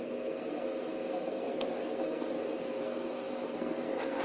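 Steady low room tone: a faint hum with hiss. There is one faint click a little under two seconds in, and a few soft ticks near the end.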